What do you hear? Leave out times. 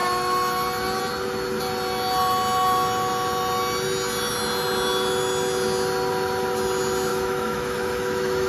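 Table-mounted router running a bearing-guided bit through the edge of an MDF box, with a vacuum hose drawing dust at the bit: a steady motor whine with several held tones over a rushing hiss.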